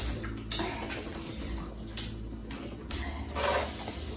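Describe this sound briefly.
Eating sounds: chewing and biting into corn on the cob and peeling boiled crawfish shells by hand, with many small scattered clicks and crackles and a few louder snaps.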